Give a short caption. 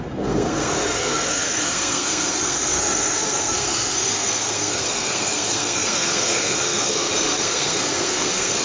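Carpathian SM 110 band sawmill, run by an 11 kW electric motor, cutting through a log.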